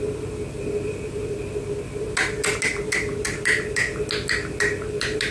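A quick, irregular run of about twenty small sharp clicks, roughly six a second, starting a little over one and a half seconds in, over a faint steady hum.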